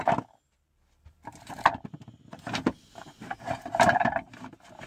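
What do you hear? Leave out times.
Scrap wood boards and thin MDF strips being set down by hand on a board, knocking and scraping against each other in a series of separate clattering handfuls.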